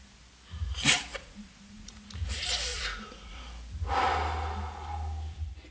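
A man noisily slurping a drink from a cup: three breathy slurps, the first short and the loudest about half a second in, the next two longer.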